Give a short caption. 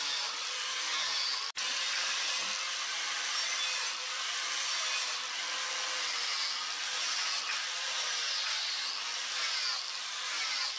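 Angle grinder running with an abrasive disc pressed against the steel blade of a meat cleaver, grinding the blade's flat. A steady motor whine over the hiss of abrasive on steel, the pitch wavering slightly as the pressure changes.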